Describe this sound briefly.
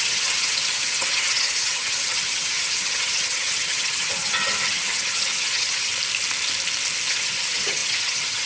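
Beef short ribs sizzling as they sear in hot fat in a cast-iron Dutch oven: a steady frying hiss with small pops, the meat browning on each side.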